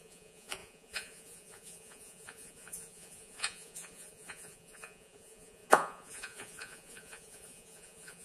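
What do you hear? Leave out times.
Wooden rolling pin rolling out soft roti dough on a floured countertop: faint rolling and rubbing with scattered light clicks and knocks.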